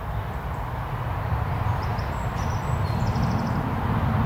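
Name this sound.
wind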